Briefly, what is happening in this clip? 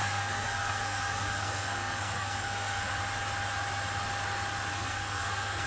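Coolerguys 1U active vapor-chamber CPU cooler's small high-speed fan blowing under benchmark load.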